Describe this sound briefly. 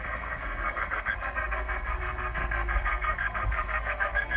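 Radio-controlled model tug boat's motor running steadily as the boat cruises, a rapid, fluttering buzz heard close up from a camera mounted on the boat.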